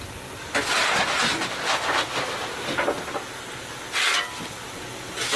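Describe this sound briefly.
Fireman working the fire of class 52 steam locomotive 52 7596 while it stands, readying it for a steep climb: about six irregular bursts of scraping, rushing noise over a steady hiss of steam.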